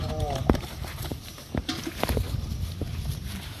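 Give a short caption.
A freshly landed fish flopping on the grassy bank, giving irregular thumps and knocks.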